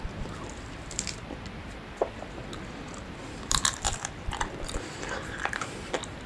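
A person biting and chewing lahmacun (thin Turkish flatbread), with scattered short crunchy clicks and a cluster of sharper ones about three and a half seconds in.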